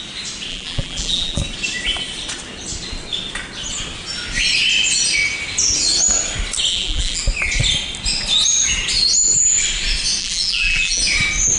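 Small songbirds chirping and singing over one another in short, high notes and trills, growing busier and louder from about halfway through.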